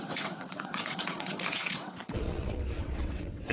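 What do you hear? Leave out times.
Hard plastic parts of a toy RC tractor clicking and tapping as they are handled and pried apart.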